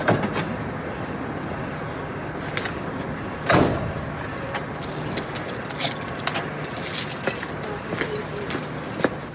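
A Jeep Cherokee's door shuts with a single thud about four seconds in, followed by a loose jingling of keys.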